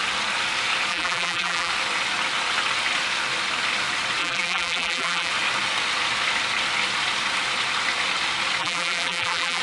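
Veal escalopes sizzling in butter and oil in a frying pan: a steady, even hiss.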